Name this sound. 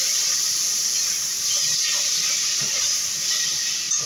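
steam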